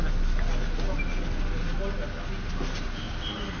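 Indistinct chatter of a crowd over a heavy low rumble of microphone handling noise. A steady high tone comes in about three seconds in.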